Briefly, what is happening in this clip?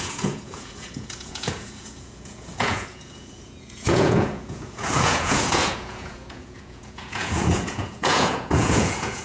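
Bike parts and cardboard packaging being handled in an open shipping box: rustling and scraping with a string of knocks and thumps.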